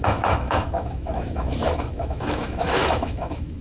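Spoons stirring sand-and-glue slime in plastic bowls: scraping and sticky squelching, with a few sharper scrapes just under a second in.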